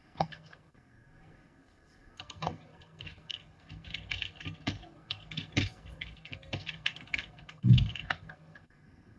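Typing on a computer keyboard: a couple of key presses early, then a quick run of keystrokes for several seconds, with one heavier knock near the end.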